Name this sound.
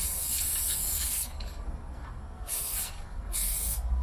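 spray paint can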